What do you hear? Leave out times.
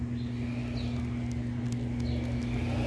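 A steady low machine hum with a low rumble beneath it, and a few faint short high chirps over it.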